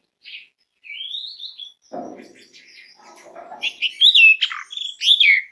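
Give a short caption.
Asian pied starling (jalak suren) singing in bursts of varied, quickly changing whistled notes separated by pauses.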